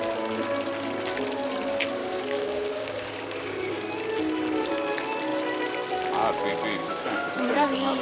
L'Aquila, Santa Maria Paganica - 2017-06-08 07-Pzza S.Maria Paganica